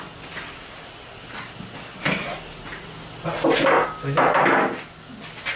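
Insects chirping in a steady high-pitched trill, with a short burst of loud clattering knocks about three and a half to four and a half seconds in.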